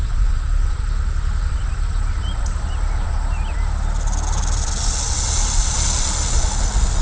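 Outdoor ambience: wind buffeting the microphone as a steady low rumble, with a high steady hiss joining about three and a half seconds in and a few faint chirps just before it.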